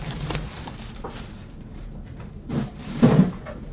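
Plastic packaging rustling and crinkling as a bagged jersey is handled and moved on a table, with a louder burst of handling noise about three seconds in.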